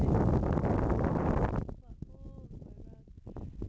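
Wind buffeting the camera microphone, a loud, even rumble that cuts off suddenly about two seconds in. It is followed by a much quieter stretch with a few short, faint pitched sounds.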